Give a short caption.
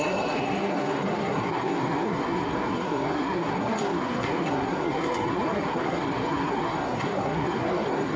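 Steady running noise of a passenger train heard inside the driver's cab.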